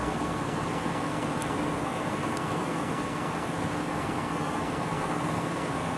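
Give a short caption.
Steady vehicle running noise.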